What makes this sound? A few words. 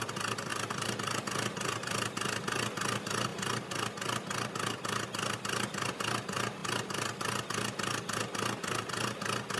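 car engine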